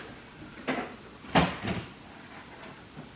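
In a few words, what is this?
pouring water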